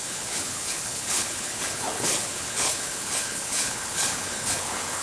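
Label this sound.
spray can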